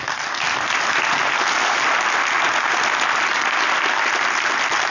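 Audience applauding: dense, steady clapping from a seated crowd that starts almost at once.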